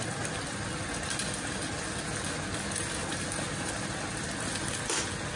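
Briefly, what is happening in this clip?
Steady hiss of a lit gas burner under a steel saucepan while curry powder is shaken in from a plastic spice jar.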